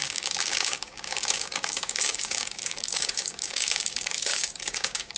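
Plastic snack bag crinkling and crackling steadily as it is handled and worked open by hand.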